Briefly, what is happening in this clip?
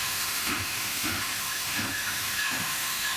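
K-36 narrow-gauge steam locomotive hissing steam steadily.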